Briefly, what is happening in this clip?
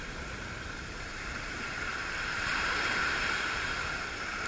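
Steady background of wind and gentle surf at the water's edge.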